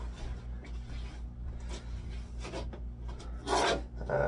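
Cloth rag rubbing over a rusty steel handsaw blade as it is wiped down with oil, in a series of soft strokes with a louder swipe near the end.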